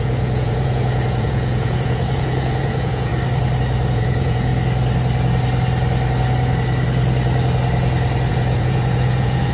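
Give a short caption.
Heavy diesel engine of a loaded cargo barge running at full throttle as it pushes against the current through a sluice gate, a loud, steady deep drone.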